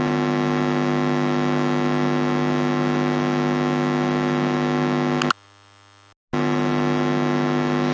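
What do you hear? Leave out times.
Steady electrical hum with a buzzy stack of overtones, picked up on the recording line.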